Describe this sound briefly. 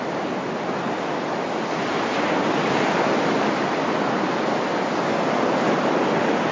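North Sea surf breaking and washing up a sandy beach.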